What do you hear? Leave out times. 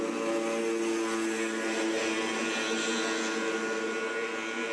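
Car engines running and accelerating as cars drive past on a street.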